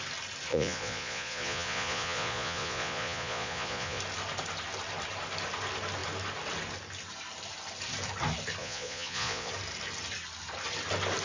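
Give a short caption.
Bath tap running steadily into a tub of foamy, shampooed water, with a hand swishing through the water.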